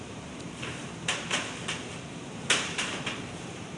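A series of sharp clicks and knocks as a projector power cord and its plug are handled against the projector and the steel table, the loudest a little under three seconds in.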